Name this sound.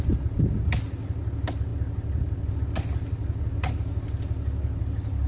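vehicle engine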